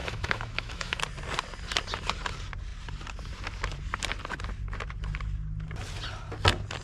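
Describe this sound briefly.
A large vinyl decal sheet on its paper backing rustling and crinkling as it is handled and pressed against a car door, in many small irregular crackles over a steady low rumble.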